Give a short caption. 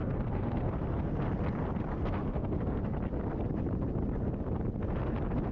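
Vekoma Family Boomerang roller coaster train heard from onboard: a steady mechanical rumble with a faint whine as it is hauled up the lift.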